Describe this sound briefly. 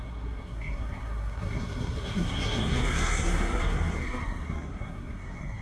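Small box truck driving past close by.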